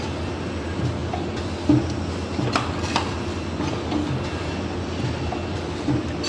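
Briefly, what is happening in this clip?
HP-160AY one-colour pad printing machine cycling.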